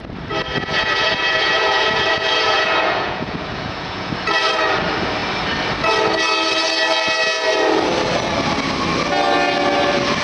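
Approaching Norfolk Southern freight train, led by a rebuilt EMD SD60E, sounding its multi-note air horn in four blasts, the first the longest. The lead locomotive's engine and the wheels on the rail then rumble past close by as the tank cars follow.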